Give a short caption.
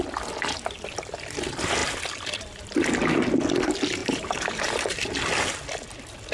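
Small wet fish and water scooped with a cut-off plastic jug and tipped into a woven bamboo basket.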